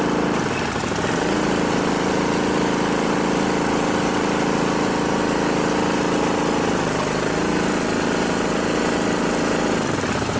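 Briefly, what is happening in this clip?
Engine of the hydraulic CEB press's power unit running fast.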